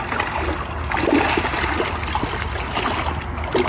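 Steady low wash of water along a rocky shoreline, with a few faint knocks and clicks.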